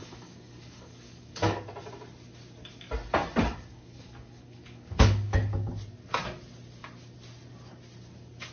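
A handful of separate knocks and clatters of kitchen things being handled, the loudest about five seconds in, over a low steady hum.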